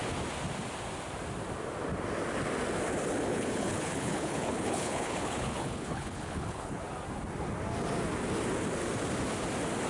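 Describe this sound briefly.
Surf breaking on a pebble shore.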